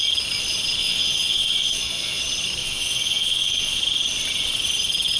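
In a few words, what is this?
insects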